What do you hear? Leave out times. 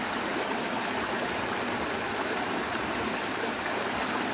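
Shallow rocky stream running steadily, a continuous rush of water over stones.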